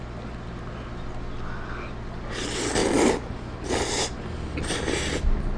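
A person slurping spaghetti noodles with meat sauce into the mouth: four noisy slurps starting about two and a half seconds in, the first the longest and loudest.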